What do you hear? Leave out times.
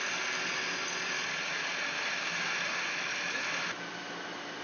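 Hwacheon C1 CNC turning center machining an aluminium (AL 6061) part with a 10 mm rotating live tool: a steady machining whine with cutting noise.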